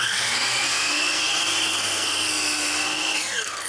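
Miter saw motor starting with a rising whine and running steadily as the blade cuts through two stacked cedar fence pickets. About three seconds in it is switched off and the blade winds down with a falling whine.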